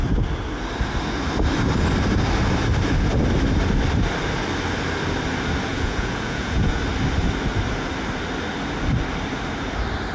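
Class 150 Sprinter diesel multiple unit pulling out of the platform under power, its underfloor diesel engines running steadily as it draws away.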